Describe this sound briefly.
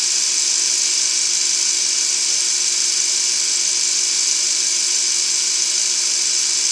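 Milling machine spindle running with a steady whine.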